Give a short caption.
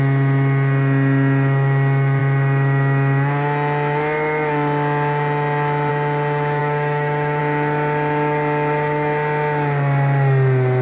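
The FPV wing's electric motor and propeller running at a steady throttle, heard from on board as a constant motor whine with a buzz.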